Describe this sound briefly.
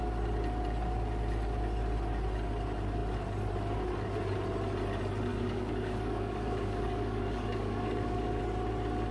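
Farm tractor's diesel engine running steadily under load while ploughing stubble.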